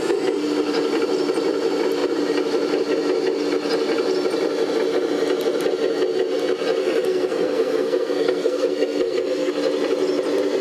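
Hydraulic pump of a 1/14-scale RC hydraulic excavator (Lesu ET26L) running steadily, a constant mechanical whine as the machine slews and moves, with faint clicks over it.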